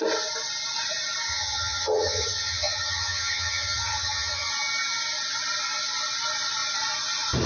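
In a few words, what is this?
sound level meter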